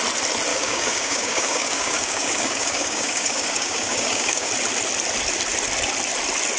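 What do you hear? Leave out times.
Shallow stream trickling and splashing over rocks, a faint, steady rush of water.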